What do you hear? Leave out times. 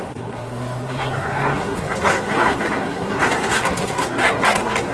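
Inside a bus cabin, with many irregular rattles and clicks over the bus's engine running.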